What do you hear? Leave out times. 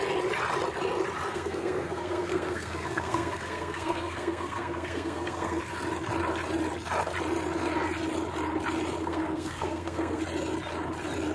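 Sahiwal cross cow being milked by hand: streams of milk squirting and hissing into an aluminium bucket.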